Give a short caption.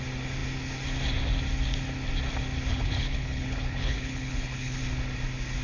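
Boat's outboard motor running at a steady trolling pace, a constant hum, with water washing along the hull.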